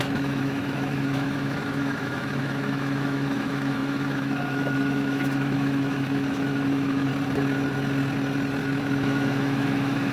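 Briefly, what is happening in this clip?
Corded heat gun running steadily with a constant hum while vinyl wrap is post-heated to set it.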